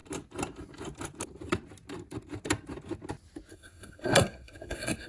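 Small irregular metallic clicks and scrapes from a screwdriver loosening screws in a microwave's sheet-metal chassis, then from wire connectors being worked off the magnetron terminal, with one sharper click a little before four and a half seconds in.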